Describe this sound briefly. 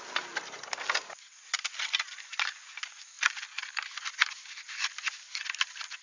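Bamboo poles and strips clacking and knocking against each other as they are handled and fitted.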